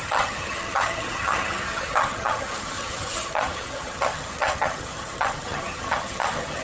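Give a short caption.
Chalk tapping and scraping on a blackboard as a sentence is written by hand.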